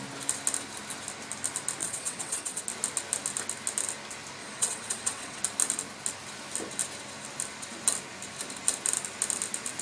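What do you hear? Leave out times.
Gerbil drinking at the metal spout of a cage water bottle: rapid runs of sharp ticks from tongue and teeth working the drinking tube, broken by short pauses.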